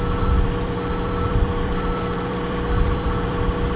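Heavy-duty pickup truck engine idling steadily, a low even rumble with a constant hum. A faint short tone repeats about once a second.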